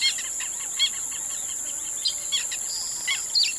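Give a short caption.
Birds chirping and calling in short, sharp notes over a steady high-pitched insect drone.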